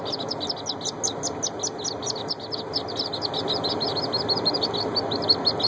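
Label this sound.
duckling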